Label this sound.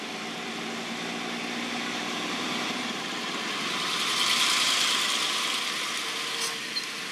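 ambient noise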